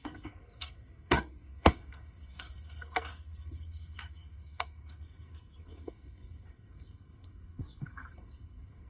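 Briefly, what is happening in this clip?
Irregular clinks and knocks of tableware.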